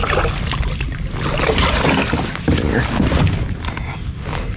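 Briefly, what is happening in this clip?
A hooked bass splashing and thrashing at the side of a fishing kayak, with water sloshing and irregular knocks and clicks against the boat.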